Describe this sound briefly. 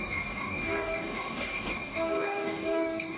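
Chicago SouthShore & South Bend GP38-2 freight locomotives street-running.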